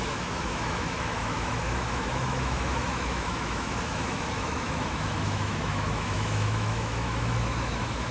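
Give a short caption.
City street traffic: steady road noise.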